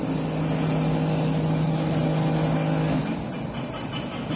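A steady low motor hum that holds for about three and a half seconds, fades, and comes back faintly near the end.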